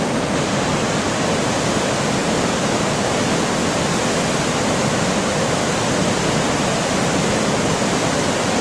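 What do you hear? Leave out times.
River whitewater rapids rushing steadily, a constant even roar of water.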